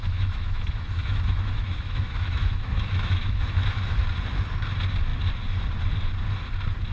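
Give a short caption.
Wind rushing over the microphone of a handlebar-mounted action camera as a mountain bike rides fast, with knobby tyres rolling on a dusty dirt road and scattered rattles and clicks from the bike.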